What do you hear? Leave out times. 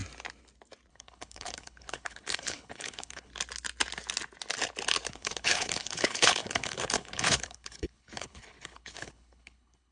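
Panini Prizm football card value pack being torn open.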